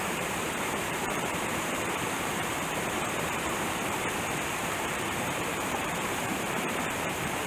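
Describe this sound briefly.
Small mountain brook rushing over rocks and little cascades: a steady wash of running water.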